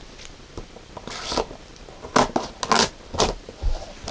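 Clear plastic blister packaging crackling and crinkling as it is flexed and pried by hand, with several sharp crackles in the second half, the loudest about halfway through.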